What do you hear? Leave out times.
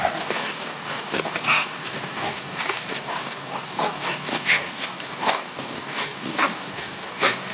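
Two pit bulls play-fighting: an irregular stream of short scuffles and brief dog noises as they wrestle.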